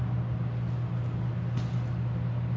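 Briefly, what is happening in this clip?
A truck engine idles steadily.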